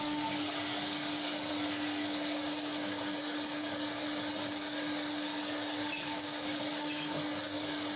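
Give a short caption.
Single-spindle CNC router (Holztek HT-1325) cutting circles out of a plywood sheet: a steady spindle whine over the even rushing noise of the bit in the wood and the dust extraction.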